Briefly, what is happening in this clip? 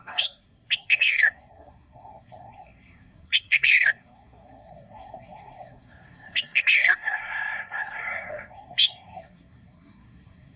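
Red-whiskered bulbul singing.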